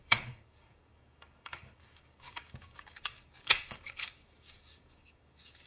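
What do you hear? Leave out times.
Parts of a dismantled Bosch PBS 75 belt sander being handled: many small metallic clicks and scrapes as the housing is turned over and shifted on a wooden bench.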